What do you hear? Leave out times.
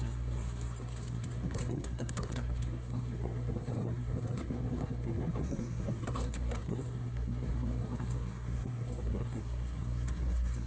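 A fishing boat's engine runs with a steady low drone, under frequent metallic clinking and rattling of gear on deck.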